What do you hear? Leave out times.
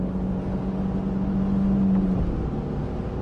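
BMW E36 316i Compact's M43 1.6-litre four-cylinder running on LPG and accelerating hard on the motorway from about 95 to 150 km/h, heard from inside the cabin with road and wind noise.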